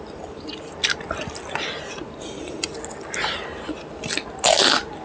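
Close-miked chewing and wet mouth sounds of a man eating chicken liver curry with rice by hand: soft squishy bites and smacks, with a louder one near the end.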